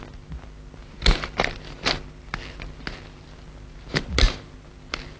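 A scattering of short, irregular clicks and knocks, with two louder ones a little over half a second in and about four seconds in, over a faint steady hum.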